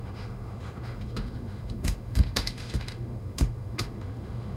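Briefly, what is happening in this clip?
Irregular faint clicks of a computer keyboard and mouse while working in 3D sculpting software, over a low steady hum.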